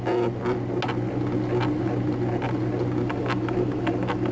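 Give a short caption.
Electric sewing machine running with its cover off. It hums steadily and speeds up in spells of fast rhythmic chatter.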